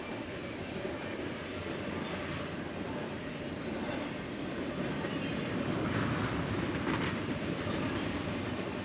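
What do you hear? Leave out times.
BNSF intermodal freight train of double-stack container and trailer cars passing steadily, its steel wheels running on the rails.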